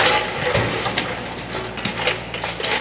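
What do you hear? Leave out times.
Small Bobcat excavator tearing apart a wood-frame house: timber cracking and splintering and debris crashing down again and again, over the steady hum of the excavator's engine.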